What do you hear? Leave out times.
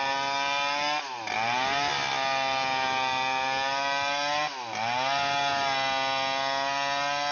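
Stihl 070 two-stroke chainsaw ripping lengthwise through a large sengon log, running at high revs under load.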